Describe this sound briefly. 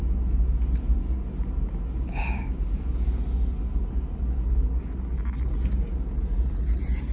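A steady low rumble, with a few faint brief small sounds over it.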